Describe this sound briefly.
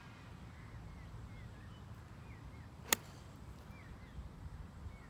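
A 7-iron striking a golf ball off the tee.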